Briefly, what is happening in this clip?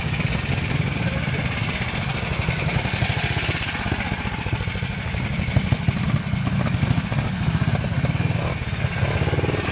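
Vintage trial motorcycle engine running at low revs, its loudness rising and falling unevenly as the throttle is worked on a steep dirt climb.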